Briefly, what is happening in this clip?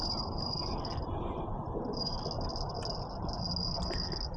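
Steady high-pitched insect buzz that drops out briefly now and then, over a low rushing noise.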